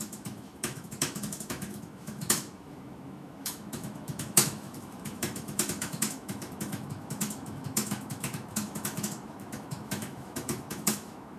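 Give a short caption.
Typing on a computer keyboard.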